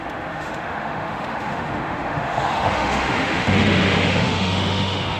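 Vehicle noise, a mix of engine and road noise that builds and is loudest a little past midway, when a low steady hum sets in, then eases slightly.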